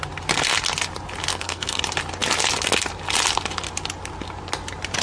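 Clear plastic bag around a squishy bun crinkling as it is handled, in irregular crackles.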